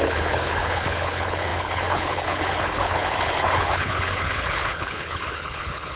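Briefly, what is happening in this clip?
Yamaha Factor motorcycle's single-cylinder engine running under way, its revs rising and falling several times, with road and wind noise.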